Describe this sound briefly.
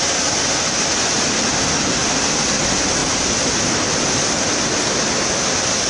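Continuous rushing wash of sea water and wind.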